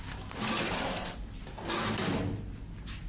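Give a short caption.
Scattered thunks and rustles of objects being handled at a desk in a small room, about six in all.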